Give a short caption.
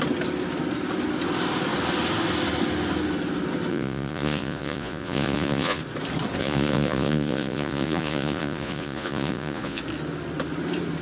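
Land Rover Defender engine running as it drives over a rough off-road track, heard from inside the cab, with knocks and rattles from the body over bumps.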